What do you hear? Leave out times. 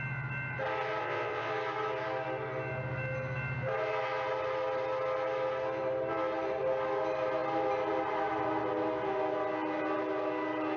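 Coaster commuter train's diesel locomotive sounding its multi-chime horn on approach: a short blast.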